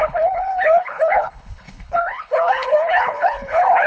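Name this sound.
dogs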